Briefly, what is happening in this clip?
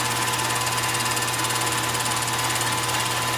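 A small benchtop milling machine running steadily as it mills an aluminium block. Its motor and spindle give a steady low hum with a few higher whining tones.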